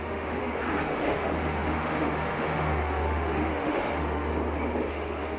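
An S13 diesel multiple unit rolling slowly past along a platform: a steady rumble of coach wheels on the rails over a continuous low drone.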